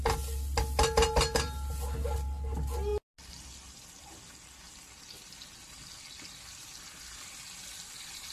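A spatula stirring and knocking in a stainless steel pan over a steady low hum, with a quick run of sharp knocks about a second or two in. Then a whole crucian carp and tofu cubes sizzling steadily as they fry in the pan.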